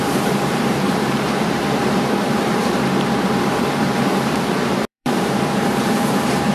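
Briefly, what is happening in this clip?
A fan or blower motor running steadily: an even rush of air noise with a faint steady whine.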